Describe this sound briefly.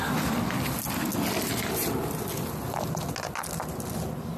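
Dry leaves and grass crunching and rustling as garden foliage is handled and pushed aside.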